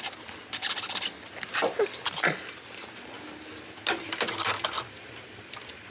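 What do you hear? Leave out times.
Irregular scratching and scraping of hand tools working small plastic model-kit parts.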